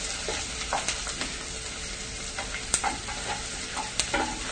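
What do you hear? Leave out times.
Minced garlic sizzling in hot oil in a nonstick pan, stirred with a wooden spatula that scrapes and taps against the pan.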